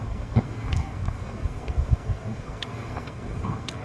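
A person chewing a bitten-off piece of pencil yam (Australian native yam) tuber, with small crunching clicks scattered through.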